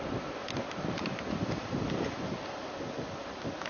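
Wind buffeting the microphone in a steady rush, with a few brief sharp ticks scattered through it.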